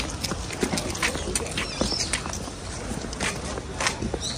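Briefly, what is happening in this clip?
Footsteps on stone paving, heard as scattered short clicks at irregular intervals, over a steady low wind rumble on the microphone.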